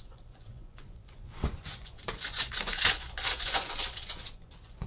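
Foil wrapper of a Bowman Chrome baseball card pack being torn open and crinkled in the hands, with a few sharp clicks. The crinkling is loudest from about two to four and a half seconds in.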